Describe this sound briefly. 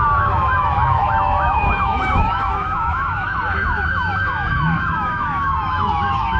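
Several emergency vehicle sirens sounding at once, overlapping.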